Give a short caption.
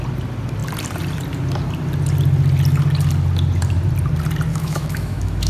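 Water poured from a plastic cup over a kitten standing in a plastic basin, trickling and splashing back into the water.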